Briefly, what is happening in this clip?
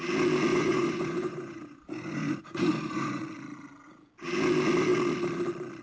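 Brown bear roaring over and over.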